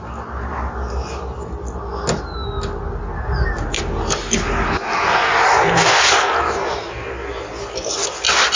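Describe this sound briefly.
Hands working a mirror wiring harness and its rubber grommet through a car's door frame: rustling, crackling and scattered sharp clicks of plastic and rubber.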